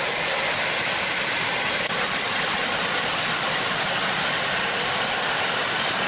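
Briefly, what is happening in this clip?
Horizontal band sawmill running, its blade cutting through a large log with a steady hissing machine noise.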